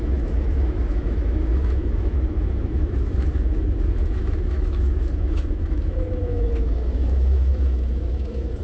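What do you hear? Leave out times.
Car engine and road noise heard from inside the cabin while driving: a heavy, steady low rumble.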